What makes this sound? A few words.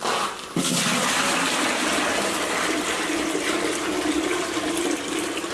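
pouring water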